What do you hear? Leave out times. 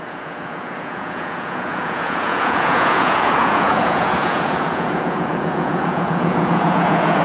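Road traffic passing on a street.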